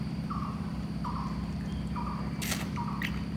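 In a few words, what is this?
animal chirps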